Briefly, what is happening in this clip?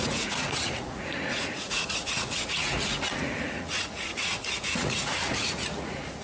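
Chinese cleaver slicing raw lean pork on a wooden chopping board: the blade rubs and rasps through the meat, with repeated short knocks as it meets the board at uneven intervals.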